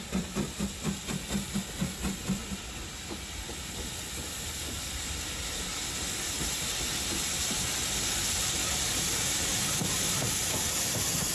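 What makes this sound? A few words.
steam locomotive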